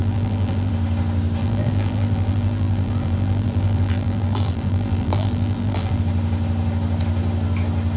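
A steady low hum, with about four sharp clinks of a metal fork against a ceramic plate a little past the middle.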